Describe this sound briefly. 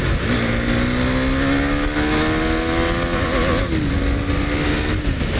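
KTM Duke 390's single-cylinder engine under hard acceleration.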